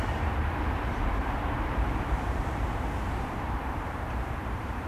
leipzig lindenau, karl-heine-platz, auf der tischtennisplatte.
karl-heine-platz auf einer tischtennis-platte. vater & kind auf dem spielplatz, gitarrenmusik aus dem eckhaus schräg rüber. autos.